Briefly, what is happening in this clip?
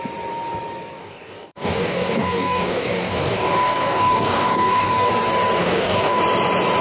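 Upright vacuum cleaner running on carpet: a steady motor whine over a rushing hiss of suction.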